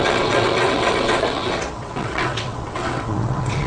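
Singer electric sewing machine running steadily as it stitches the side seam of a skirt closed, dying down about halfway through.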